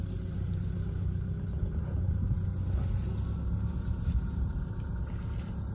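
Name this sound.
machete chopping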